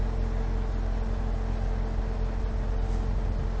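A car engine idling: a steady low hum with one constant tone.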